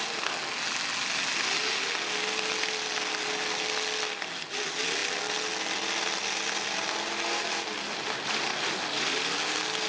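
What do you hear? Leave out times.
Several demolition derby car engines revving hard at once, their pitches repeatedly rising and falling over one another.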